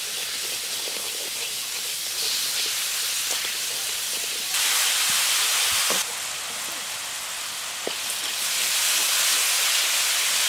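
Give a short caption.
Curry paste frying in hot oil in a wok over a wood fire.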